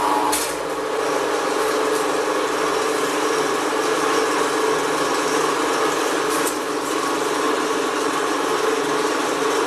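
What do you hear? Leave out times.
Milwaukee Pneumatic Co. horizontal metal-cutting band saw running: the motor and blade start abruptly and run steadily with a hum of several fixed tones.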